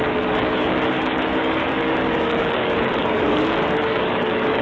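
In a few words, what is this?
snowmobile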